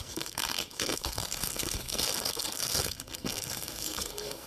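Packaging being unwrapped by hand: irregular crinkling and tearing, loudest about a second in.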